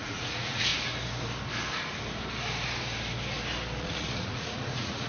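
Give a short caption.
Wire brush scrubbing ceramic floor tiles by hand in irregular scratchy strokes, cleaning the tiles before the joints are filled, over a steady low hum.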